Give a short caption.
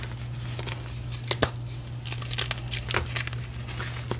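Reformed gym chalk being crushed and crumbled by hand: dry crunching and crackling of powdery chalk, with several sharp snaps as pieces break apart, over a steady low hum.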